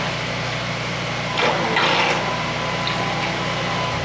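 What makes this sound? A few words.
RC boat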